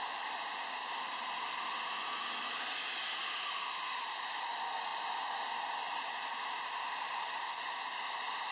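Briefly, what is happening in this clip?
Snecma M53 turbofan of a Mirage 2000D starting up: a loud, steady rushing whine.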